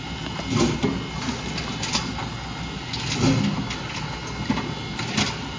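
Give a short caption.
Reverse vending machine taking in plastic bottles one after another.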